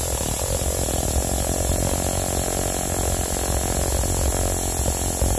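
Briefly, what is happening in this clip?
Tesla coil running continuously, its small streamers off the topload making a loud, steady, unbroken buzzing hiss, a test run after retuning the primary coil.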